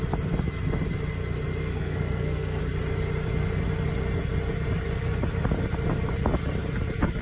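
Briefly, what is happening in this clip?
Motor vehicle travelling along a paved road: a steady low engine hum under wind buffeting the microphone.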